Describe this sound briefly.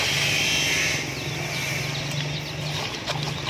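Chicks peeping in short, high chirps over a steady low background hum.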